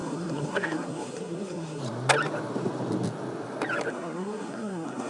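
A car driving across a wet parking lot, heard from inside the cabin: steady engine and road noise, with the engine pitch rising and falling. A brief sharp sound repeats about every second and a half. The sound cuts off suddenly near the end.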